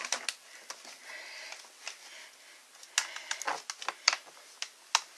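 Light clicks, taps and faint rustling from hands handling camera and lighting gear on a desk, with a quick run of clicks and knocks about three seconds in and two sharper clicks near the end.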